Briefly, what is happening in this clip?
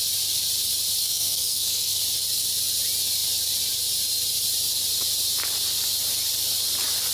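Steady high-pitched hiss of a forest insect chorus, with a couple of faint clicks.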